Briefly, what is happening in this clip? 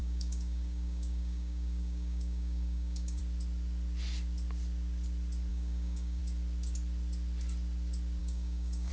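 Steady low electrical hum and hiss from the recording's microphone line.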